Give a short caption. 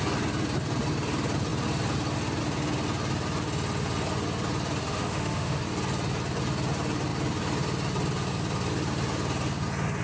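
A river boat's motor running steadily at an even speed, a constant low hum with no change in pitch.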